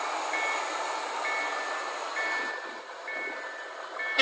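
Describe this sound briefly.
Passenger train carriages running past on the rails, their rumble fading as they recede.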